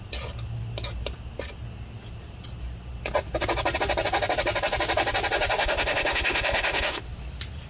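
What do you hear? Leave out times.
Blue plastic scraper scrubbing battery adhesive residue, softened with isopropyl alcohol, off a MacBook Pro's aluminium bottom case. The scraping comes in several bursts of fast back-and-forth strokes.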